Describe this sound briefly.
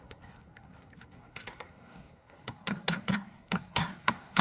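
Farrier's driving hammer tapping a horseshoe nail through the shoe and pad into the hoof.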